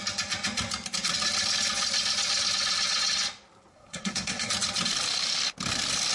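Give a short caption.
Turning tool cutting into a large blue pine bowl blank spinning on a wood lathe, tearing off shavings.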